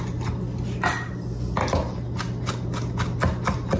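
Kitchen knife chopping maraschino cherries on a wooden cutting board: a series of irregularly spaced knife strikes on the board.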